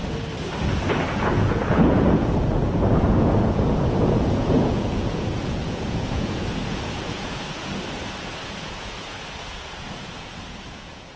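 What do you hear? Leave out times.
Thunder rolling over steady rain as a mountain thunderstorm arrives.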